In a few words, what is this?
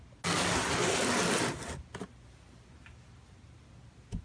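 cardboard box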